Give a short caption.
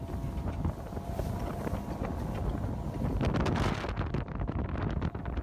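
Wind buffeting the microphone of a Bayliner Capri speedboat running at speed, with its 3.0 MerCruiser four-cylinder engine as a steady drone under the wind. The hull slaps through the chop and spray.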